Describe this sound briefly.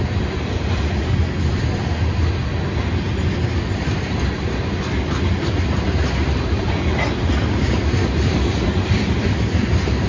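Freight train of tank cars rolling past at a grade crossing.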